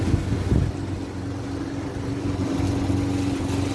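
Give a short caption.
Ruris RX333S lawn mower's Briggs & Stratton petrol engine running steadily under load while mowing grass, with a steady hum throughout.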